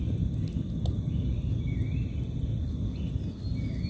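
Outdoor forest ambience: a bird repeats a short rising call about once a second over a steady high insect drone and a low rumble, with a couple of faint clicks.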